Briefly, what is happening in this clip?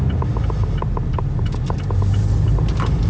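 Car's turn-signal indicator ticking steadily in the cabin while the car sits stopped.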